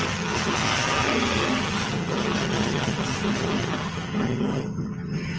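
Small underbone motorcycle with a loud open exhaust revved hard while standing in place, its engine held at high revs with the pitch stepping up and down.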